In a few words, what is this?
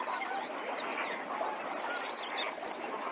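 bird flock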